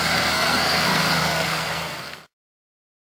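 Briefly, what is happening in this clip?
New Holland 8360 tractor's six-cylinder diesel engine running under load as it hauls a slurry tanker, growing steadily louder as it approaches and passes close by.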